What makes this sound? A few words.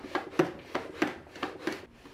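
hand plane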